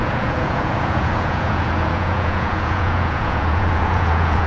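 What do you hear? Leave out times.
Outdoor vehicle and traffic noise.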